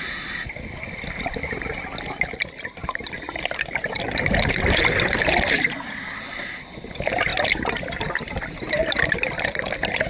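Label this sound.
scuba bubbles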